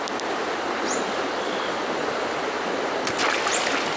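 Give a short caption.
River water running steadily, with bursts of splashing early on and a few sharp clicks.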